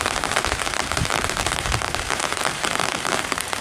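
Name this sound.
rain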